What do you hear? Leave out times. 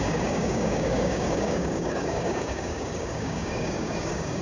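Freight train cars rolling past on the track: a steady noise of steel wheels on rail.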